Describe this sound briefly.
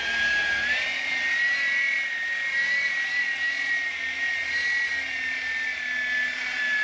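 Electric rotary polisher with a buffing pad polishing a car's painted fender.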